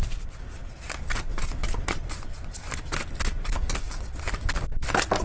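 A deck of oracle cards being shuffled by hand: a quick, irregular run of card flicks and slaps, several a second.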